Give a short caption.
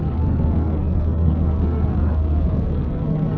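Motorcycle engine running on the move, its note changing pitch a few times with the throttle, over steady wind and road noise.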